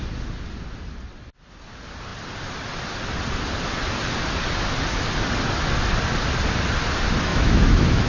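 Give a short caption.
Heavy rain falling steadily with several low rolls of thunder.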